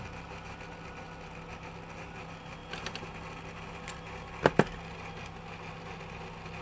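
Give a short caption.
A steady mechanical hum.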